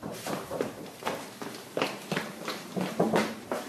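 Quick footsteps across a tiled floor, about four a second.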